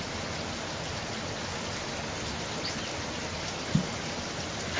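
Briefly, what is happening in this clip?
Steady, even hiss of outdoor background noise like light rain, with a few soft knocks scattered through it.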